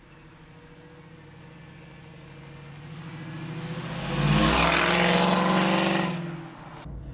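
1968 Camaro's 5.3L LS V8 through its dual exhaust, driving toward and past the camera: it grows steadily louder to a peak about four and a half seconds in, then fades as the car goes by. Near the end it switches abruptly to a steadier, lower engine sound from inside the car.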